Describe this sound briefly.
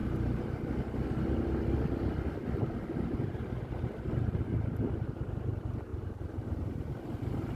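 Small motorcycle engine running steadily while being ridden.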